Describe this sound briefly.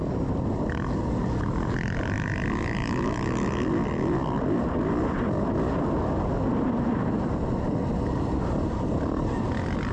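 Yamaha dirt bike engine running hard on a trail ride, pitch rising and falling with the throttle, with the rough rumble of the bike over dirt.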